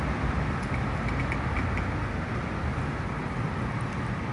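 Steady road traffic: the low rumble of engines and tyres from cars on a busy street.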